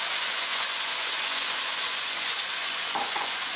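Cream poured into a hot frying pan of sun-dried tomatoes and garlic in butter, sizzling with a steady hiss.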